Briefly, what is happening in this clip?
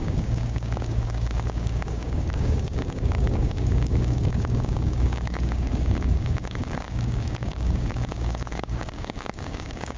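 Heavy downpour mixed with small hail pelting asphalt and the phone, a dense hiss full of sharp ticks from the pellets and drops.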